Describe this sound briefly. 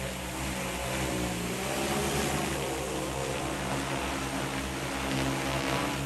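Rotors of a large multirotor agricultural spraying drone, a steady hum with a constant pitch.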